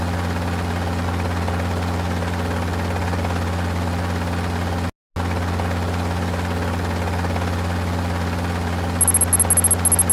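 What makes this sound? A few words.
helicopter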